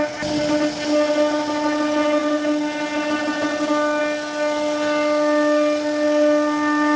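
CNC router spindle running at a steady high-pitched whine while its bit carves a relief pattern into a wooden panel, with a rougher cutting noise underneath.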